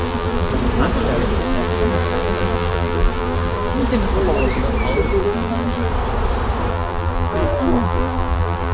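A swarm of honeybees buzzing in flight, the pitch of individual bees wavering up and down as they fly past.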